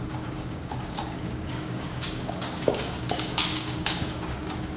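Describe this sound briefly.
A dog's claws clicking and tapping on a hard floor in faint, irregular taps, over a low steady hum.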